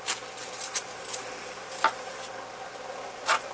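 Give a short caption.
Small handling sounds of a candle wick being pulled and adjusted on a small wooden holding block: soft rubbing and a few scattered light clicks, over a steady faint hum.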